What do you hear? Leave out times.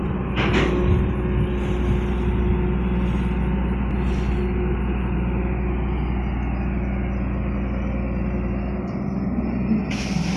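Long-reach hydraulic excavator's diesel engine running steadily under load, with repeated clanks and knocks as the bucket digs into rocky soil and mud.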